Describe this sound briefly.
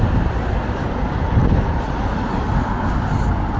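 Street ambience of road traffic passing on a multi-lane city road: a steady low rumble of engines and tyres that swells a couple of times as vehicles go by.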